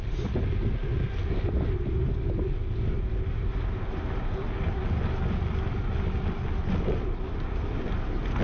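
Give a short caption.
Wind buffeting the microphone and the rumble of a bicycle's tyres rolling along a paved bike path, with a steady hum underneath and occasional light clicks.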